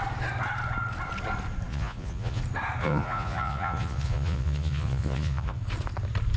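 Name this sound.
animal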